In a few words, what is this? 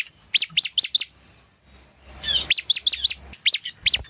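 prinia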